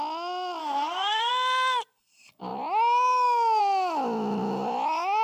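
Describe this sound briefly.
Domestic cat giving two long, drawn-out yowling meows.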